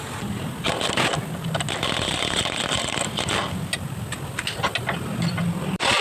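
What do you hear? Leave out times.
Workshop tool noise during suspension-arm work under a lifted car.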